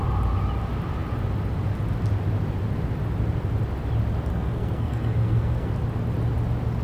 Shove Memorial Chapel, Colorado College, N Nevada Ave, Colorado Springs, CO, USA - Shove Chapel on a rainy afternoon
Recorded in front of Shove Memorial Chapel's main (Western) entrance, facing West, using a Zoom H2 recorder.
Rain, cars, emergency vehicle sirens, and bell chiming are all part of the soundscape.
20 April 2018